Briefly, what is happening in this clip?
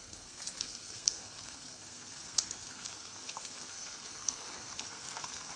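Bread vadai batter balls deep-frying in hot oil: a steady sizzle with scattered crackling pops, growing louder as more balls go into the oil.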